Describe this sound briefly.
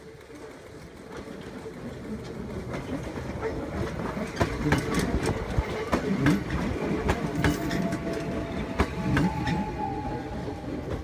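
Hakone Tozan Railway electric train running past on the mountain line.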